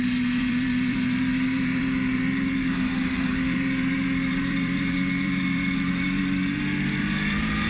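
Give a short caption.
Triumph Daytona 675's three-cylinder engine heard on board at speed, holding a steady high note over rushing wind.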